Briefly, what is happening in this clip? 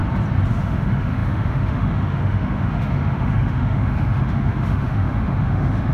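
Steady low rumble inside the cabin of an Airbus A350-941 in descent: the wing-mounted Rolls-Royce Trent XWB engines and the airflow, heard from a window seat over the wing, with faint steady tones above the rumble.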